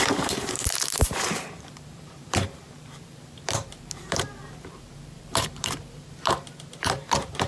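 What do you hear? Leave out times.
Pink slime being pressed, poked and stretched by hand on a tabletop, squelching with sharp pops and clicks.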